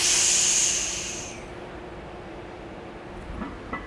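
A loud, long hiss that fades out about one and a half seconds in: a forceful breath through the teeth as a lifter braces under a heavy loaded squat bar.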